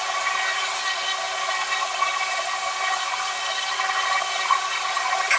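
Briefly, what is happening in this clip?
Soft graphite pencil (4B/3B) scratching and shading on drawing paper: a steady scratchy hiss that swells and eases with the strokes, with a few light taps.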